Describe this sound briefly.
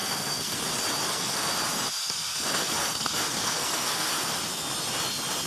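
Handheld electric circular saw running and cutting through PVC door panels: a steady high whine over a rasping cutting noise.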